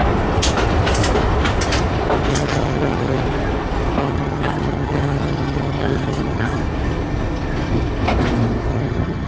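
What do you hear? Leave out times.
Metre-gauge train of the Chemins de Fer de Provence running, a steady rumble with irregular clicks of the wheels over rail joints.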